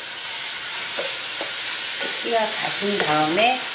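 Cubed beef sizzling in olive oil in a frying pan while a wooden spatula stirs it, with a few light clicks of the spatula against the pan. The beef is being stir-fried only until the pink is just gone.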